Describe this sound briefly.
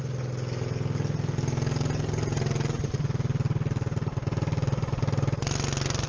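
Predator 212cc single-cylinder OHV engine on a Coleman mini bike running hard under load while riding. Its pitch climbs several times as the throttle is opened and eased.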